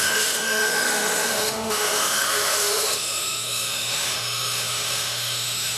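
Woodworking power tools running with a steady motor hum: a jointer planing a rough piece of wood, then a table saw ripping it, its pitch shifting a couple of times.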